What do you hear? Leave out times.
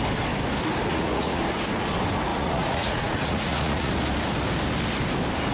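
Passenger train running past close at high speed: a loud, steady rush of wheels on rail with rapid clickety-clack over the joints.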